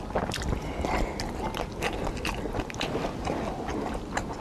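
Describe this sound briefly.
Close-miked chewing and biting of tteokbokki (stir-fried rice cakes): a steady run of wet mouth clicks and chews.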